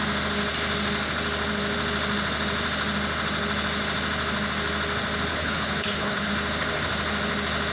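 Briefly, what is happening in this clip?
Engine of a truck-mounted flash-butt rail welding machine running steadily, a constant even hum.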